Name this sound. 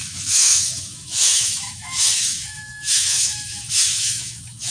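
handling noise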